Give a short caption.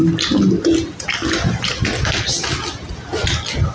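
Soft rustling and scattered crackles of a sweatshirt's fabric being handled and brushed against the microphone.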